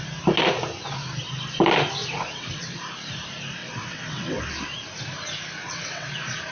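Two sharp knocks of chess pieces being set down on the board, about a second and a half apart, with faint bird chirps throughout.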